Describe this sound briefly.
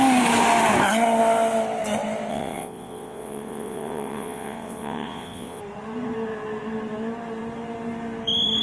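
Rally car engines revving hard and changing gear as cars pass at speed on a gravel stage, each swelling and fading as it goes by. Several separate passes.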